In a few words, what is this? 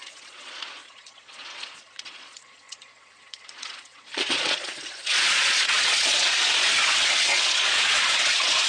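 snail shells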